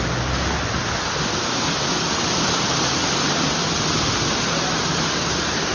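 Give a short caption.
Fountain with a tall central jet and a ring of arcing jets falling into its stone basin: a steady rush of splashing water.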